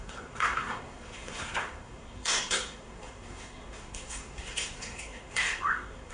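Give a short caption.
Scattered light clicks and taps of eggshells knocked together, cracked and handled over a bowl of melted chocolate.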